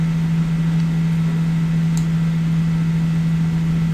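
Steady low electrical hum, one unchanging tone, with a single faint click about two seconds in.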